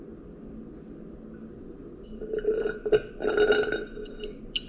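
A person gulping a drink from a glass mason jar, swallowing audibly for about two seconds starting halfway through, then a few sharp clinks of the glass near the end.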